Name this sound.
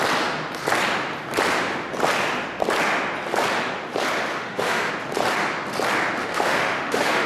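applause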